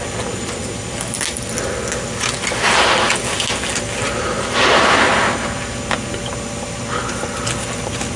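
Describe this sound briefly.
A Niger uromastyx biting and tearing at romaine lettuce.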